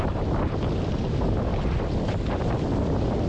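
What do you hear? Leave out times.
Steady wind buffeting the microphone over water rushing along the hull of a racing sailboat under sail.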